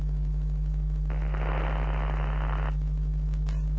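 Steady low electrical hum, like a test-card tone, with a burst of static hiss lasting about a second and a half, starting just after the first second, and a couple of faint clicks near the end.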